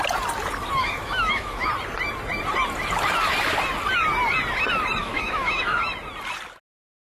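A flock of birds calling over one another: many short calls that slide up and down in pitch, overlapping continuously, then fading out about six and a half seconds in.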